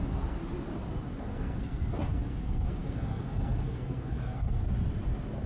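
Uneven low rumble of wind on the microphone, with one sharp click about two seconds in.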